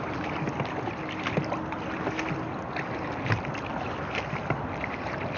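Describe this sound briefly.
Inflatable kayak being paddled: irregular splashes and knocks of the paddle and hull over a steady rush of water.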